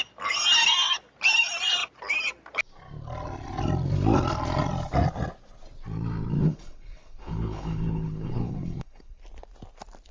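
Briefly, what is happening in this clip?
A string of different animal calls: high chirping.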